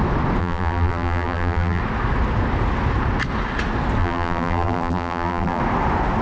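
Steady rumble of city traffic and wind noise heard while riding a bicycle, with two sharp clicks close together a little past halfway.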